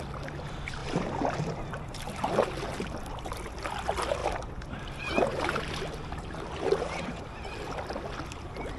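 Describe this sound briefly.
Fishing kayak moving through water.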